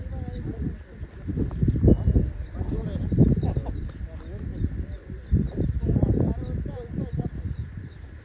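Indistinct voices of people talking in bursts at a distance from the microphone, with short, high chirps repeating faintly behind them.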